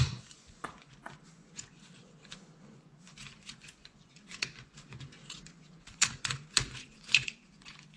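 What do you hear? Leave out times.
LEGO Technic plastic pieces clicking and clacking as parts are pried off the model by hand.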